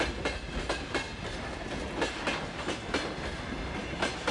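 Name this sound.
freight train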